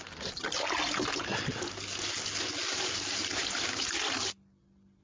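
Running water pouring and splashing over a mobile phone as it is rinsed under the stream. It cuts off suddenly near the end, leaving only a faint low hum.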